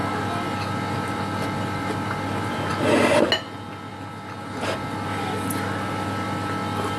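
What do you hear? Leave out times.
Steady mechanical hum made of several steady tones, with faint clicks and taps of fingers picking fish off a plate.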